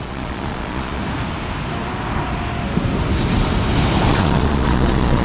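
Heavy Pacific surf breaking on a sandy beach. The rush of the waves swells about three seconds in to a louder crash that holds toward the end.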